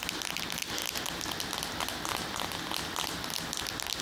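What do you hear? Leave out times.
Fingers and nails tapping rapidly on a cell phone in a hard case, held right at a binaural microphone.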